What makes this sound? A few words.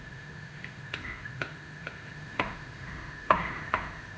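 rice paddle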